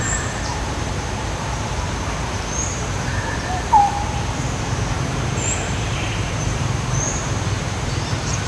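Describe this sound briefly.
Birds calling.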